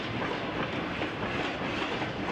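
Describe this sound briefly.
Railway flatcars loaded with track panels rolling past close by: a steady, loud rumble with the clatter of wheels over the rail joints.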